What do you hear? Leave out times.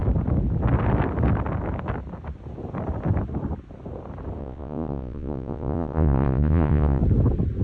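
Ocean surf washing onto a beach, a steady rush of waves.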